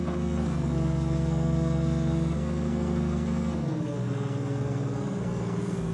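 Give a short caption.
Excavator's diesel engine running under hydraulic load as its grapple lifts a crushed car, the engine note stepping down and shifting, with a high whine joining briefly.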